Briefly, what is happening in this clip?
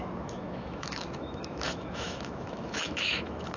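Close-miked eating: biting and chewing shrimp, with sharp crunches scattered through.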